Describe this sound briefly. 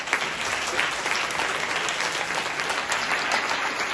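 An audience of students clapping.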